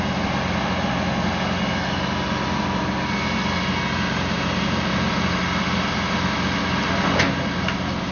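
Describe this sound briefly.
Diesel engines of Cat hydraulic excavators running steadily during demolition, with crashes and scraping of brick and debris as a masonry wall is torn down; several crashes.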